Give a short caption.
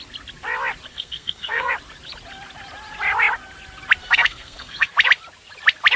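Quail calling over and over in fast runs of short, harsh notes.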